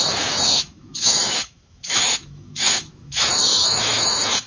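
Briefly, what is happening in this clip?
Aerosol spray can hissing in quick short bursts.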